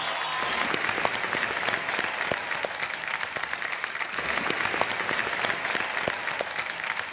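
Applause: many hands clapping in a dense, steady patter that fills in fully about half a second in.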